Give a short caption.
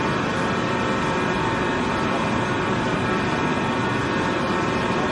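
QKF1600 bead ring cutting machine running steadily, its motor-driven cutter working through the sidewall of a large tyre as the tyre turns. A constant machine noise with a steady whine of several high tones.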